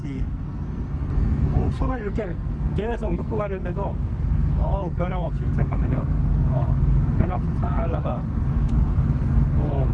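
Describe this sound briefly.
Used Ford Transit van driving at road speed, its engine and road noise heard from inside the cab as a steady low drone. The van runs without shaking, and the seller judges the engine and gearbox to be fine.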